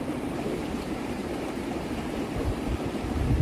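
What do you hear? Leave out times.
Creek water rushing over rapids, a steady, even rush of moving water.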